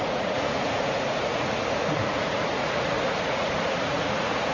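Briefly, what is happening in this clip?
Shiraito Falls, a broad curtain of many thin falls over a rock face, rushing with a steady, loud roar of falling water.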